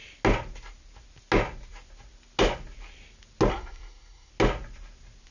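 A lump of clay being rocked onto its edge and pounded down on a board, six thumps about a second apart, as it is stretched into a tapered carrot for pulling mug handles.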